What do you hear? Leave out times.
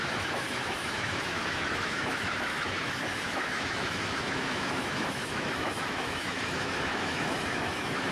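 Freight train rolling past behind MLW diesel locomotives.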